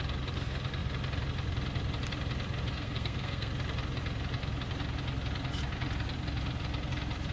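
Diesel engine of a Thaco Forland FC950 4WD truck running with a steady, even drone while the chained truck sits stuck on a rocky clay slope.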